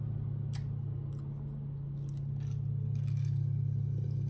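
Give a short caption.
A steady low hum throughout, with scattered short clicks and mouth sounds as a man drinks from a glass of ice water.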